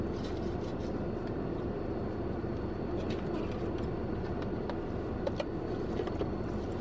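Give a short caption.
Steady hum of a running car heard from inside its cabin.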